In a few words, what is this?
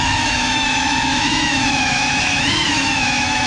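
drone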